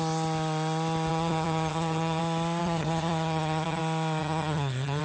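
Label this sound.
chainsaw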